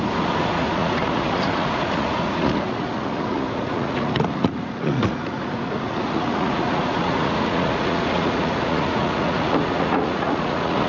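Steady vehicle hum at a diesel fuel island, with a few sharp metallic clicks and clunks partway through and near the end as the diesel pump nozzle and the truck's fuel tank are handled.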